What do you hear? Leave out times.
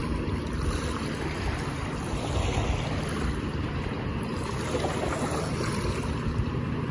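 Small waves lapping and washing up a sandy shore, a steady rush of surf that swells and eases, with wind buffeting the microphone.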